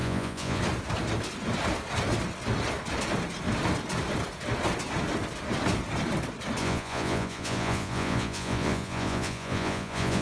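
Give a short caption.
New Holland small square baler running while baling hay: a loud, steady mechanical clatter of the plunger, pickup and knotter drive, with a tractor engine running underneath.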